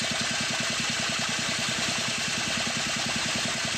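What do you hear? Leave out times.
Electric starter cranking a Polaris Scrambler 50's engine with the spark plug removed.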